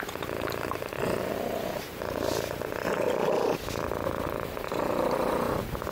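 Domestic cat purring close to the microphone, in runs of about two seconds with short breaks between them, loudest about halfway through.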